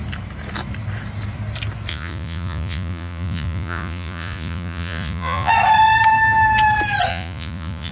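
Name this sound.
rooster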